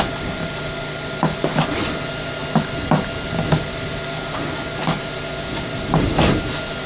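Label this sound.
densitometer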